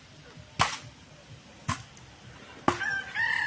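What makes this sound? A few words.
rooster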